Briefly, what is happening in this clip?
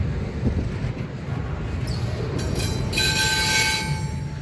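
Double-stack intermodal freight train rolling past: a steady low rumble of wheels and cars on the rails.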